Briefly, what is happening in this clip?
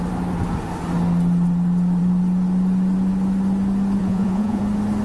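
BMW N52B30A 3.0-litre inline-six engine running under throttle at roughly 3,000–4,200 rpm while driving.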